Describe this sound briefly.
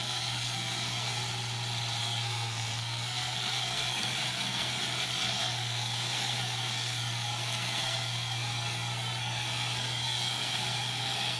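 Combine harvesters working in a rice paddy: their diesel engines give a steady drone with a strong low hum, under an even mechanical noise.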